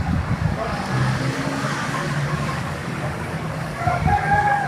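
A rooster crowing: one long call starting about four seconds in, over a steady low rumble.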